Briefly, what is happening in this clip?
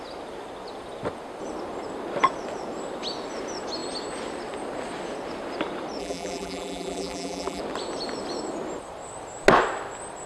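Homemade billhook chopping into wood on a chopping stump: two heavy blows.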